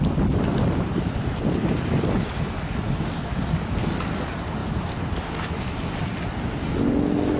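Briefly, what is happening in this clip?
Sea-Doo RXT personal watercraft running on open water, heard under heavy wind noise on the microphone and water rush.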